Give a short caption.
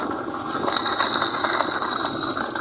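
A car rolling over a gravel road: tyres crunching over loose stones, with road noise.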